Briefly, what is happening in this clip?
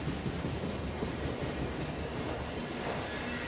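Union Pacific freight train's autorack cars rolling past close by: a steady, loud noise of steel wheels on the rails, with thin steady high tones of wheel squeal running through it.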